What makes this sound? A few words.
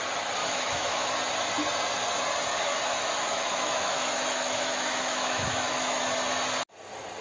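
hair dryer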